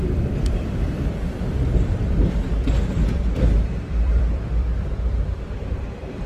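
Hong Kong double-deck electric tram under way, heard on board: a steady low rumble from the running gear on the rails, with a few sharp clicks in the first half.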